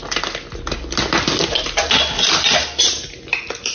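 Clattering and clicking of dishware being handled: a stainless steel divided dish and plastic food containers knocked and moved about, in a quick run of small clacks with two louder ones about two and a half seconds in.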